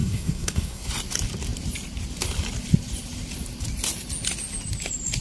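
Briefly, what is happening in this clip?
Dry leaves and twigs crackling and rustling as a young cashew seedling is handled, over a low wind rumble.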